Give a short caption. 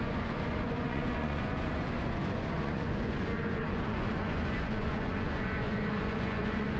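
Sport compact race car's engine heard from on board, running loud at moderate, steady revs with road and wind noise.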